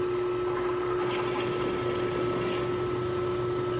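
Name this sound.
drill press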